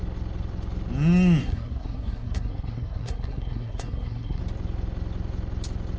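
Truck engine idling steadily, left running after highway driving to let it cool down. About a second in, a man gives a short, pleased closed-mouth "mmm" that rises and falls in pitch as he chews.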